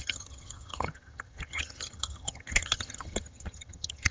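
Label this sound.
chewing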